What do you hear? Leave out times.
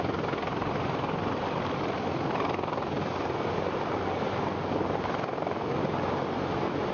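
Steady rotor and engine noise from a formation of CH-53 heavy-lift helicopters flying in and landing.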